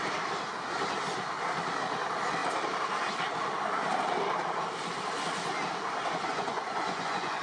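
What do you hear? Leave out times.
Train running noise.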